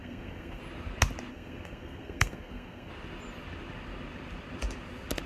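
Scattered clicks from a computer keyboard and mouse over faint steady room hiss: two sharper clicks in the first half and a few softer ones near the end.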